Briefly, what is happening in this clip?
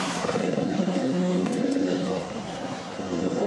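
Rushing mountain river.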